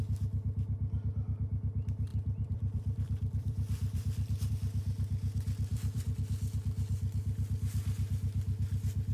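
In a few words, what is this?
engine idling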